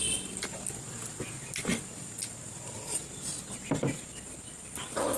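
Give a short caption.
Eating sounds.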